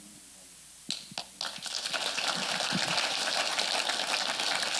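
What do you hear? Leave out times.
A small congregation applauding.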